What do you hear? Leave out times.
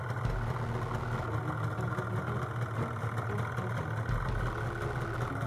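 1983 Yamaha RD350 YPVS two-stroke parallel-twin engine idling steadily.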